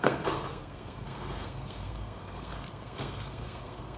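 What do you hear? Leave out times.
Packaging being handled while unboxing: faint rustling of plastic and paper wrapping.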